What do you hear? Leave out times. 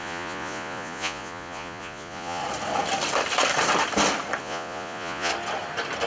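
Excavator demolition grab breaking down a brick wall: irregular cracks and crashes of breaking brickwork and splintering timber as rubble falls.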